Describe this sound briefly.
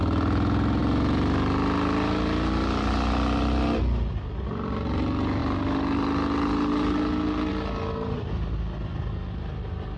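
Vincent 1000cc V-twin with an open straight-through exhaust, pulling away from slow running and accelerating hard. The pitch climbs through the gears.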